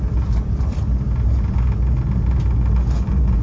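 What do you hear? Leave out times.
Airliner cabin noise during landing.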